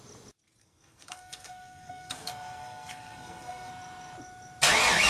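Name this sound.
car exhaust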